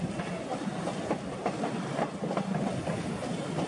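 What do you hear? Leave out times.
Passenger train coaches rolling steadily past close by, their wheels clattering continuously over the track.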